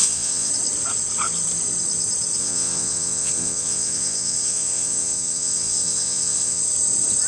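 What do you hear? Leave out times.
Steady high-pitched chorus of insects shrilling.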